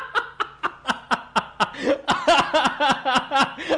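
A man laughing hard and without a break, in quick repeated bursts of about four or five a second.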